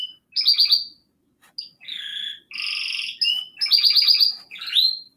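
A pet bird chirping and singing in a string of short high calls, some run together as quick trills, with brief pauses between them.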